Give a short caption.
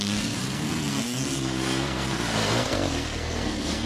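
Several dirt bike engines revving up and down as riders come through one after another, with the throttle rising and falling repeatedly.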